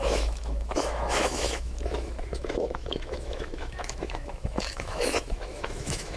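Close-miked eating: a person biting and chewing sauce-coated meat held in the hand, with irregular wet mouth sounds and small crunches. Two louder bites come about one and a half seconds in and again just past five seconds.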